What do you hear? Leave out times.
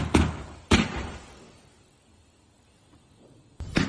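Fireworks going off in a rapid string of bangs.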